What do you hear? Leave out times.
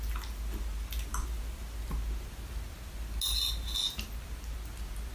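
Close-miked eating of thick black-bean instant noodles that have turned sticky.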